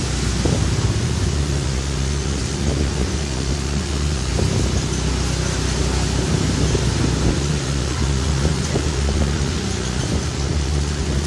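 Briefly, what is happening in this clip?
Motorcycle engine running at a steady cruise while riding, a low even hum, with road and wind noise over it.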